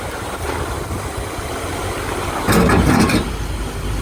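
Low, steady engine rumble of a Jeep Gladiator pickup crawling over rock ledges at low speed. A loud burst of noise, under a second long, comes about two-thirds of the way in.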